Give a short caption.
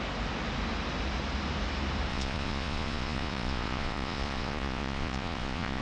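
Steady outdoor background noise beside the railway.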